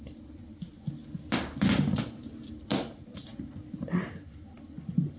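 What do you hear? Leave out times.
Bengal kittens pouncing and scampering on a wooden board floor while chasing a feather wand toy: a string of irregular thumps and knocks from paws and bodies landing.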